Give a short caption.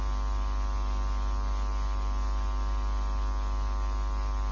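Steady electrical hum with a ladder of even overtones, unchanging throughout; no other sound stands out.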